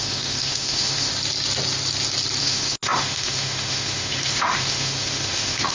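Diced smoked ham frying in a nonstick pan: a steady sizzle with small crackles of fat, and a wooden spoon scraping through the pieces a few times. The sound drops out for an instant twice.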